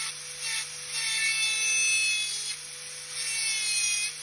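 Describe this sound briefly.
Dental handpiece with a round bur cutting into a model tooth.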